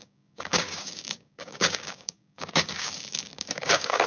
Footsteps Walking On Gravel Stones Slow Pace
Loose, Snow, Outdoors, Concrete, Gravel, Sneakers, Path, Trainers, slow-speed, Sand, Running, Clothing, Rock, Footsteps, Road, Stone, Pavement, Man, Asphalt, Beach, Shoes, Boots, slow-pace, Trousers, Fast, Stones